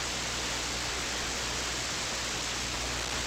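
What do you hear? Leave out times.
Loud, steady static hiss from the analog FPV link, recorded by the EV800D goggles' receiver.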